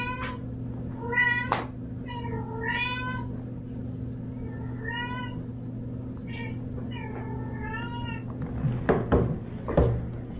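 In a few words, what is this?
cat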